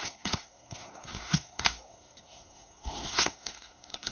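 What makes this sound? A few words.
trading cards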